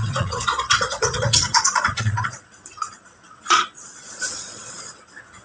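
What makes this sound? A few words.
pouring water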